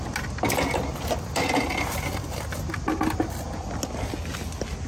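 Irregular knocks and clatter of hard parts being handled, in small clusters, over a steady low rumble.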